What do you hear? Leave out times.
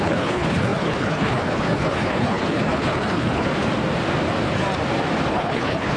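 Niagara Falls' water pouring into the gorge: a steady, unbroken rush of noise.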